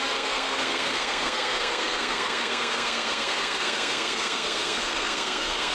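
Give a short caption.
Boeing 777-200ER's twin jet engines running at low thrust as it taxis.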